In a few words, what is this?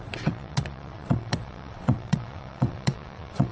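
car pedal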